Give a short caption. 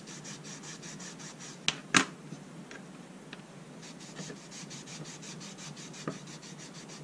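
A cloth rubbed briskly back and forth along a boxwood and brass folding rule to clean it, a steady hissy rubbing in quick strokes. Sharp taps are the loudest sounds.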